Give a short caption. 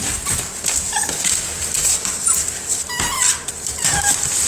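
American bully puppies scrambling in a plastic kiddie pool lined with wood shavings, their claws scratching and knocking on the plastic through the whole stretch.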